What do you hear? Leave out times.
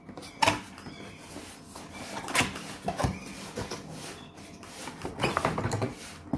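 Cardboard box being opened and unpacked by hand: irregular taps, knocks and scraping rustles of cardboard flaps and a moulded pulp insert.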